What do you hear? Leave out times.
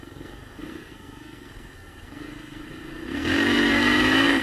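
Dirt bike engine running as the bike is ridden over a rough dirt track, opened up in loud bursts of throttle several times.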